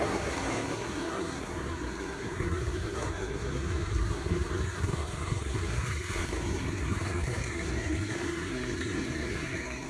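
2015 Mustang GT's 5.0 V8 on an E85 tune at full throttle in a roll race. The engine note climbs steadily, drops sharply at an upshift about six seconds in and then pulls again, over heavy wind and road noise.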